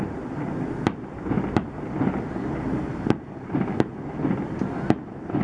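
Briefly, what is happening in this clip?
Fireworks display: aerial shells bursting in a rapid, irregular run of bangs and crackles.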